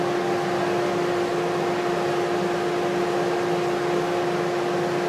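A steady hum holding one constant pitch, with a fainter overtone, over an even hiss.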